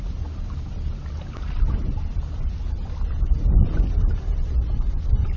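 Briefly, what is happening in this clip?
Wind buffeting an outdoor microphone.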